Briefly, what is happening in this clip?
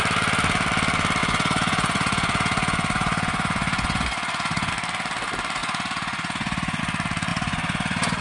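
Honda FJ500 DLX tiller's single-cylinder petrol engine running under load as its spring tines work through soil. The low engine note weakens in several stretches and comes back.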